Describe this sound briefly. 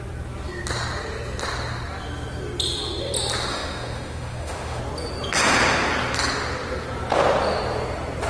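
A jai alai pelota cracking against the walls and floor of the court during a rally.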